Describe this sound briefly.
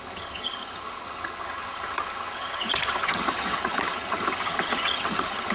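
A few light knocks and drips from a kayak and its paddle on calm water, about five in all.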